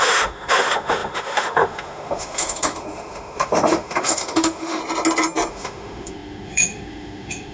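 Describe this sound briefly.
Clinking, clicking and scraping of metal parts on the cast-iron head of a Tauco DP220 drill press as its threaded clamp bolt and handle are worked loose and handled. The sounds are irregular.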